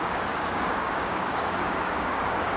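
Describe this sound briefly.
Steady rush of river water running over shallow rapids, broken by two short gaps.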